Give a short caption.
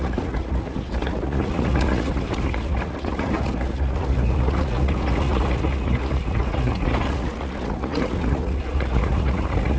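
Wind rushing over the camera microphone while a mountain bike rolls fast down a dirt forest trail, with tyre noise on the dirt and scattered knocks and rattles from the bike over bumps.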